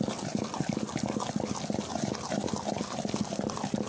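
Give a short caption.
Cream being churned by hand with a madhani in a steel pot: fast, even, rhythmic wet slapping and sloshing as the butter forms and the buttermilk separates out.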